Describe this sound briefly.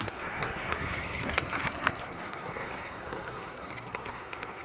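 Inline skate wheels rolling and scraping on an asphalt rink, with scattered sharp clacks of a hockey stick on the puck.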